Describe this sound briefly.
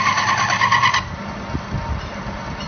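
Wood lathe running with a hand-held turning tool cutting the spinning wooden vase in several scraping passes, some with a high squeal.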